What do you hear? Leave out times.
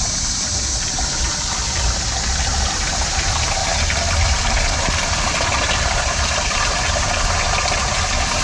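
Water pouring in a steady stream from a tipped bucket and splashing into the water of a stone well below. It grows gradually louder.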